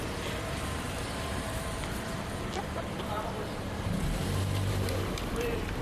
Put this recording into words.
ambience recording by NUST communication students, ZOOM H2n